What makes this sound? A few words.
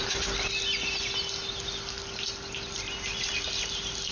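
fish skin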